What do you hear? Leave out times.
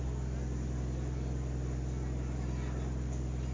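Steady low drone of a passenger riverboat's diesel engine running under way, with a faint high whine above it.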